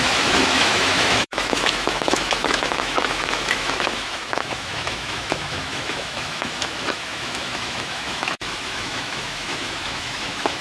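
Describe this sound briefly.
Steady rain falling.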